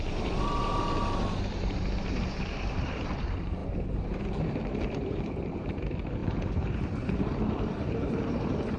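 Motorised Lego train running along plastic track, heard from a camera riding on it: a steady rumble of motor and wheels with a faint hum. A brief high beep sounds about half a second in.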